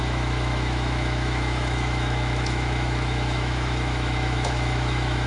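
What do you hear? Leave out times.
Honda petrol engine of a 3,600 PSI pressure washer pull-started on its recoil cord.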